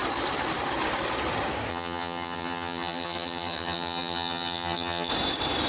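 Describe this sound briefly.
English Electric Class 40 diesel locomotive running past hauling coaches, its 16-cylinder turbocharged engine giving the high turbocharger whistle the class is known for.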